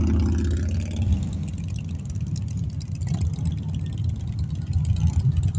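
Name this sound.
motorcycle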